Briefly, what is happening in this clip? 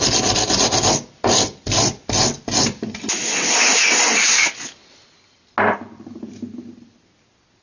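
Steel wool scrubbed back and forth against a rusty metal part of an old hand drill to strip the rust. It comes as bursts of rubbing strokes.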